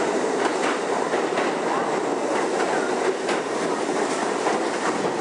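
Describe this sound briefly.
Kawasaki R68A subway train pulling out of the station and running past close by: a loud, steady running noise of the cars on the track, with many sharp wheel clicks.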